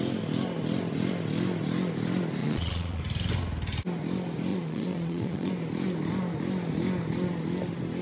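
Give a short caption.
An engine running steadily, a low even hum throughout.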